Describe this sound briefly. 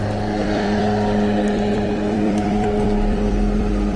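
Engine running steadily with a low, even hum.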